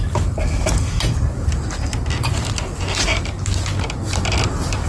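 Footsteps and rustling through grass and dry leaves, with a few sharp clicks in the first second and a half, over a steady low hum.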